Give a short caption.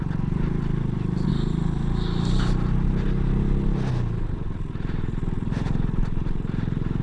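Motorcycle engine running under way on a rough, broken road, with scattered knocks and rattles from the bumps.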